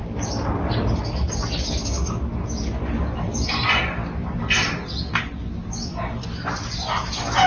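Repeated short, high-pitched animal squeaks and chirps, with a louder falling whine near the end.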